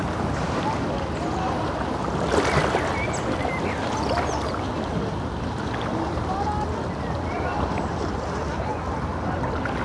Nürtingen, Deutschland - rowing strokes
The local rowing club (RCN) is located on the other side of the river 'Neckar'.
Equipment: Sony PCM-D50